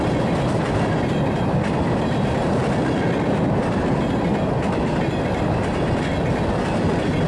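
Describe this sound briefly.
Empty covered hopper cars rolling past close by: a loud, steady rumble of steel wheels on rail with clickety-clack over the rail joints.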